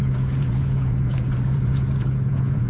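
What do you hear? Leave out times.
Steady low hum of a small electric motor aboard the bass boat.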